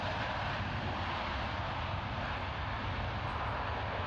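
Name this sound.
jet engine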